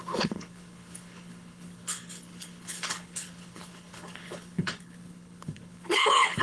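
Stifled giggling from two girls: a breathy laugh at the start, faint snickers, then a short high-pitched burst of laughter about five and a half seconds in, over a steady low hum.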